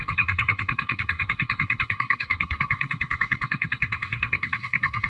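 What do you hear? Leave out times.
An engine running steadily with a fast, even chug, driving the tubewell pump that is sending water through the hose.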